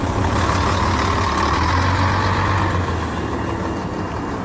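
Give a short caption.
Diesel bus engines running as single-deck service buses move off.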